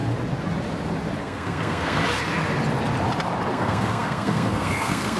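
Busy city street ambience: a steady wash of traffic and crowd noise, with a car passing close by.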